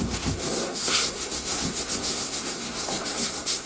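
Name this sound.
skin rubbing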